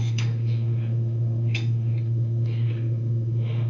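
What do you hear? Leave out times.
A few faint clicks of a metal spoon against a ceramic coffee mug as the stirring stops and the spoon is lifted out and set aside.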